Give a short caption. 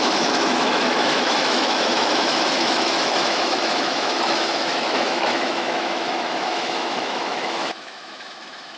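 Romanian Class 60 diesel-electric locomotive running close by.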